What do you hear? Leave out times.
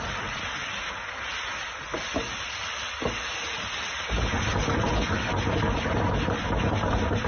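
Picada sauce sizzling in a pan while a wooden spoon stirs it, with repeated scrapes and taps of the spoon against the pan: the vinegar, white wine and cognac just added are reducing, cooking off their alcohol.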